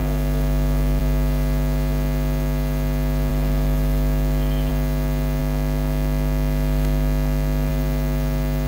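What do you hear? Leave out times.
Steady low electrical mains hum with a buzzy edge, unchanging throughout.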